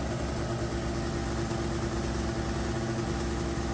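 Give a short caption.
1992 Ski-Doo Mach 1 snowmobile's two-stroke engine running at a fast idle, just started after sitting about ten years; its idle is set too high.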